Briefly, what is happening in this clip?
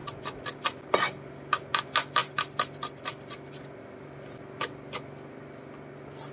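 Kitchen knife chopping garlic and chillies on a cutting board.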